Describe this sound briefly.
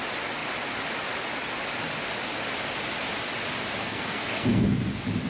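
Heavy rain pouring steadily onto standing floodwater.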